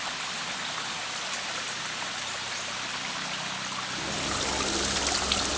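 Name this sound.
spring water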